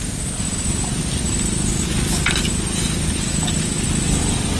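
Wind buffeting the microphone as a steady low rumble, with a thin high tone that comes and goes and one sharp click about halfway through.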